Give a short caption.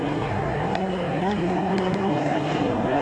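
Stearman biplane's radial engine and propeller droning steadily in flight, the sound swelling slightly as it goes.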